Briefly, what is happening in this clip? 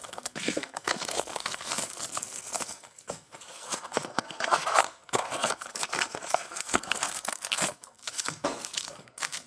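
Packaging of a trading-card mini box crinkling and tearing as it is opened, dense and crackly for most of the time.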